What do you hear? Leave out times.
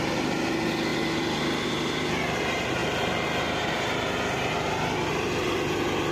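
Diesel tractor engine running under load while hauling a heavily loaded sugarcane trolley, steady, with its pitch slowly drifting up and down.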